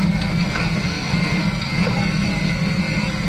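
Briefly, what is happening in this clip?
Engine of an off-road vehicle running steadily as it drives along a gravel dirt road.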